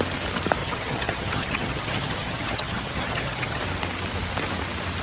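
Light rain falling steadily on leaves and leaf litter, with many single drops ticking.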